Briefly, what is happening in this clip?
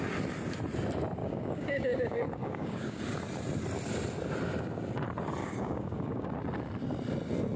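Steady motorcycle riding noise: the engine running with wind and road noise on the microphone, with a few brief snatches of voice.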